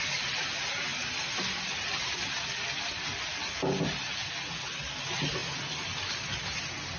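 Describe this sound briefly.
Marinated chicken pieces sizzling in a hot nonstick kadai with onion and tomato as they are stirred with a spatula, a steady frying hiss.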